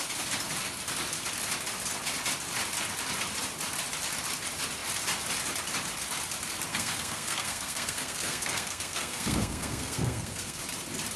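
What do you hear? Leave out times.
Heavy rain pouring down steadily in a thunderstorm.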